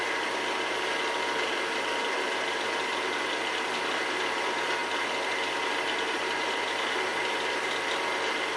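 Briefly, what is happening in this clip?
Drill press running steadily, its bit cutting into a rusty Hart Parr tractor carburettor body.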